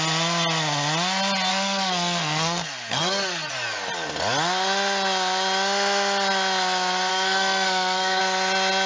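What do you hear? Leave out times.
Huztl/Farmertec Husqvarna 372-clone two-stroke chainsaw idling.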